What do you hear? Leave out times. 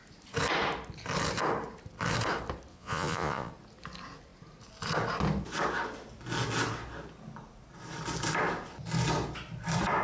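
Kitchen knife chopping onions on a plastic cutting board, irregular knocks of the blade against the board.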